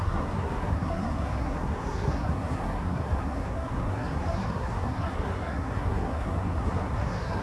Soundscapes > Urban
Peaceful Summer Nightfall in a Quiet St Petersburg Neighborhood
Запись сделана рядом с 539 школой СПб, 25.07.2025 на Zoom IQ7 Residential area, recorded on July 25th, 2025 using ZOOM IQ7
Saint-Petersburg, Summer, Evening, Street, Russia, City, Kids, Traffic, Dogs